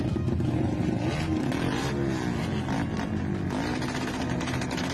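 Modified drag-racing motorcycles revved hard through their racing exhausts. Several engines run loudly together, their pitch rising and falling again and again.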